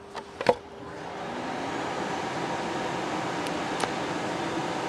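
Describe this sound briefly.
Aluminum stick electrode arc welding.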